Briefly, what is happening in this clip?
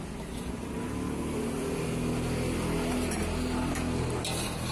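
A metal ladle scraping and clinking against a steel wok as seblak broth is scooped out and served into a bowl.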